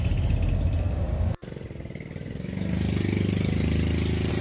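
Motor vehicle engine running, heard from on board, with clatter. About one and a half seconds in, the sound cuts off abruptly. A steady engine sound then returns with a hiss and grows louder from about three seconds in.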